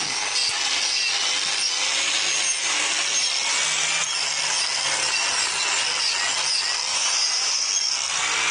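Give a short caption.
A hand-held power hoof-trimming tool fitted with a chainsaw-type cutting disc, grinding and rasping steadily through the overgrown horn of a malformed cow hoof.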